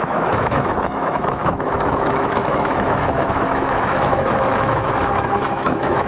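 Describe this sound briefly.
Thin sheet ice cracking and grinding against a plastic kayak hull as it breaks its way through.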